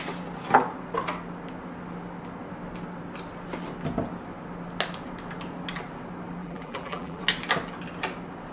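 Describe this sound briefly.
Kitchen things set down and handled on a stone countertop, scattered knocks and clicks.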